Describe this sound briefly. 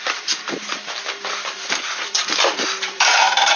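Sheet-steel floor panel and hand tools handled on a steel workbench: irregular metallic clinks, knocks and rattles.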